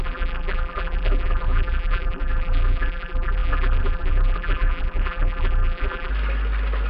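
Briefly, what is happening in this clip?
Steady low electrical hum under an even hiss, the self-noise of a fixed night-vision garden camera's microphone. Nothing stands out above it.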